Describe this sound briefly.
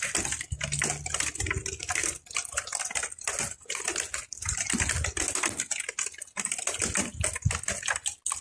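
Light rain falling.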